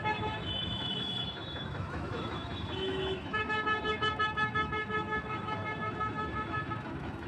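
Vehicle horns honking: one long steady blast for about two seconds, a brief lower toot about three seconds in, then another long blast that pulses rapidly, over a background of traffic noise.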